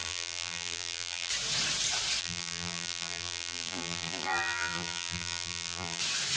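Ginger pieces sizzling gently in a little oil in a stainless steel pot, a steady soft hiss. About halfway through, a wooden spoon stirs them and knocks a few times against the pot.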